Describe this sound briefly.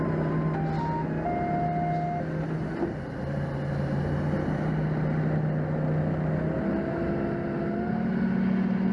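Forklift engine running under load as it carries a pallet.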